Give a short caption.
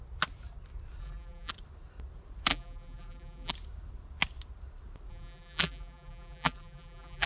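A hatchet knocks wooden stakes into the ground in sharp, woody blows.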